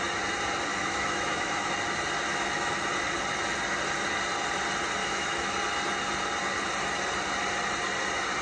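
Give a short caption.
DPM CNC bed mill running steadily under power: an even mechanical hum and hiss with several steady whining tones.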